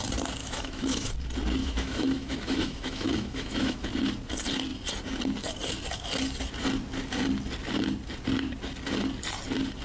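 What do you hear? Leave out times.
Hard blue-dyed ice pieces being bitten and chewed close to the microphone: a steady run of crisp crunches and grinding as the ice breaks between the teeth.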